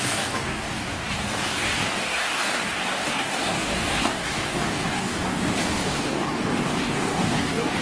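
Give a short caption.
A sportfishing boat's inboard engines running steadily as it backs into its slip, with propeller wash churning the water at the stern.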